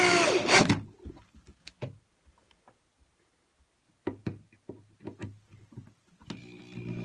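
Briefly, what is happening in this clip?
Corded DeWalt drill driving screws through a metal wall-mount bracket into drywall anchors.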